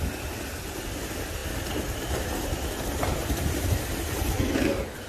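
Continuous rumbling rush of riders sliding down a wooden miners' slide in a salt mine. It grows slowly louder and dips briefly just before the end.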